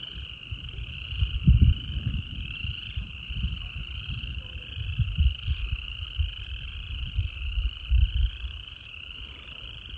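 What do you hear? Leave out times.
A chorus of many frogs calling from a lake, short overlapping trills running on without a break.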